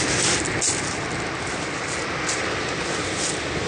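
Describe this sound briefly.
Storm surf breaking and washing over a shingle beach: a steady rush of noise, with a few short crackles scattered through it.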